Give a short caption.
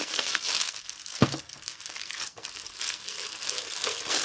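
Clear plastic packaging bag crinkling and rustling as it is handled and worked off a plastic egg cooker, with many small sharp crackles and knocks.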